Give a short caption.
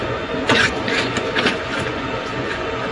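A few sharp clicks and taps of small hard parts being handled as a screwdriver works a rod end and a 3D-printed arm is pressed onto an RC servo.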